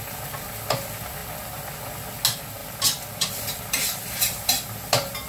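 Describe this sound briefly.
Metal spatula stirring meat and potato chunks in a steel wok, scraping and clanking against the pan over a steady sizzle of simmering sauce.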